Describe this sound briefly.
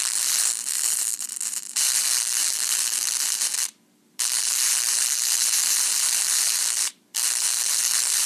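Weller 100/140 soldering gun with a home-made copper-wire tip running with a small neodymium magnet at the tip, making a loud, harsh buzz while the magnet is heated and weakened by the alternating current.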